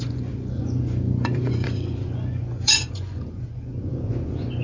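A few light clicks of tableware, then one sharp, loud glass clink about three seconds in as a glass mug is taken up from the table to drink from, over a steady low hum.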